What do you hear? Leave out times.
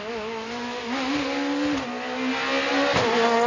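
Ford Fiesta rally car's engine at high revs, the note climbing and dropping back at each gear change as it comes closer and grows louder.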